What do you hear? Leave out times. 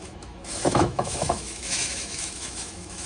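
Tissue paper rustling and crinkling in bursts while a canvas sneaker is handled and packed into its cardboard shoebox, with sharp knocks and taps from the shoe and box.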